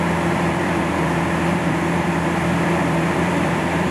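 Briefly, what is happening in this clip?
Steady, loud droning hum of machinery around a parked airliner.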